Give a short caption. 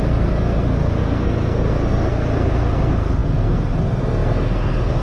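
KTM Duke 690's single-cylinder engine running steadily while the motorcycle is ridden.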